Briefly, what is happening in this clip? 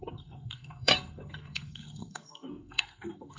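Chewing a mouthful of rice and curry with wet mouth smacks and many small irregular clicks, along with soft squishing as rice is mixed by hand on the plate.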